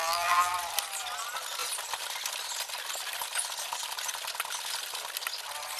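A drawn-out bleat with a wavering pitch, about a second and a half long, right at the start. After it come small clinks of a spoon and fork on a plate over a steady hiss of rain.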